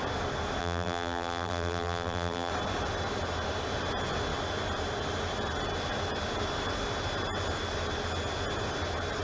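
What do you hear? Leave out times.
Jet engine noise heard inside a fighter jet's cockpit in flight: a steady, even rumble with a deep hum.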